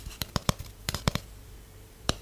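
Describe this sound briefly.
Long fingernails tapping rapidly on a cardboard tube: a dense run of light clicks.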